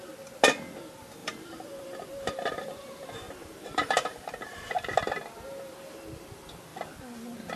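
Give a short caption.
Steel pots, bowls and a large metal wok clinking and knocking as they are handled and set on a gas burner.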